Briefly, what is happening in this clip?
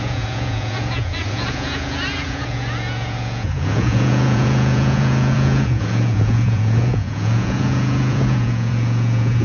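Ford 460 big-block V8 in an Econoline van running and revving under load as the van tries to pull in gear through its C6 automatic transmission, whose internal clutches are suspected to be slipping. The engine note rises and falls.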